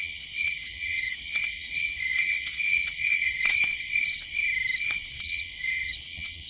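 Crickets chirping: short, even trills repeating a little under twice a second, with faint ticks among them.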